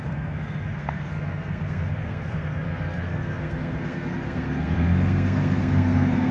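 Off-road buggy's engine running through the undergrowth; about four and a half seconds in it gets louder and revs up and down as it pushes over rough ground.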